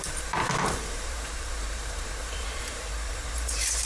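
A knife knocks a few times on a plastic chopping board as an onion is trimmed, under a steady faint sizzle of beef mince browning in a pot. Near the end comes the crisp, papery crackle of the onion skin being peeled off.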